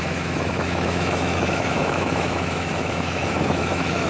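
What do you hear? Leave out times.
Motorboat engine running steadily as the boat travels, a constant low drone mixed with the rush of water and wind.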